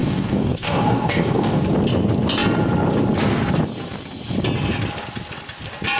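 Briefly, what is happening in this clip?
Telescopic chain conveyor running with a steady rattle as steel LPG cylinders ride along it.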